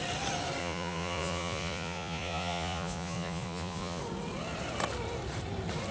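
A Traxxas TRX-4 Bronco RC crawler's electric motor and geared drivetrain whining, the pitch rising and falling with the throttle as it crawls over rock. There is one sharp click about four and a half seconds in.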